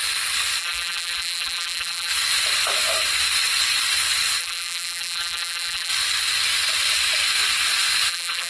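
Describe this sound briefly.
Prawns frying in butter and masala in a non-stick pan over a low flame, a steady sizzle, with a few faint scrapes and taps of a spatula and spoon as the prawns are turned.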